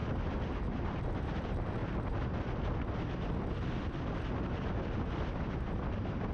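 Steady wind rush buffeting a GoPro's microphone on a moving motorcycle, with the bike's running noise underneath.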